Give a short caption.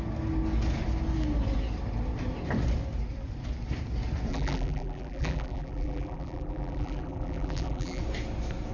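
City bus engine slowing as the bus pulls up, idling at a stop.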